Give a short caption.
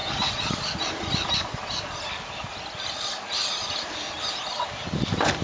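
Outdoor lakeside ambience: birds calling on and off, over a low uneven rumble of wind on the microphone.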